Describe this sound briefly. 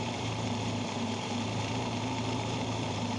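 Electric sewing machine running continuously while stitching hand-guided embroidery: a steady motor hum with the needle mechanism working, easing briefly a few times.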